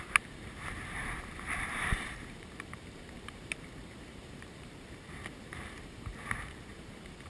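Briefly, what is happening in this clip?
Light rain falling on a small pond and its grassy bank.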